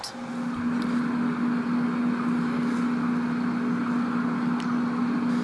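A tram standing at a stop, giving a steady low hum of unchanging pitch over a haze of street noise.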